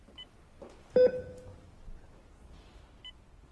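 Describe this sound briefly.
Bedside patient monitor beeping.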